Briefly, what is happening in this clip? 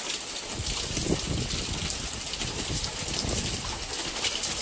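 Heavy rain falling on a balcony's wooden railing, plants and glass-topped table, a steady hiss with many small drop ticks. Low rumbling surges come and go.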